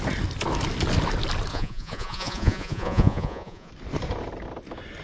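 A hooked bass splashing at the side of a kayak as it is scooped into a rubber landing net, with knocks of handling against the hull and wind on the microphone. The splashing and knocking die down about three and a half seconds in, once the fish is in the net.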